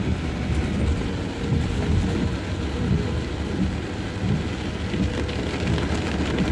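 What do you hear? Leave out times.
Steady rain falling on and around a car, heard from inside it over a continuous low rumble from the car and road.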